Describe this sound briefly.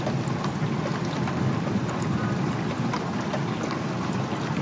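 Steady rain falling, with occasional sharper ticks of single drops striking close by; no thunder.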